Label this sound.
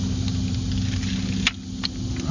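outboard motor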